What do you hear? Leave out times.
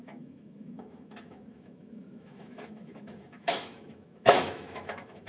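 Three sharp knocks of rabbit-cage parts being fitted and pushed together during assembly.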